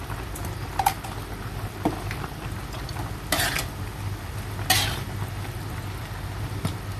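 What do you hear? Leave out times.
Metal spatula stirring a thick coconut-milk curry in a metal wok.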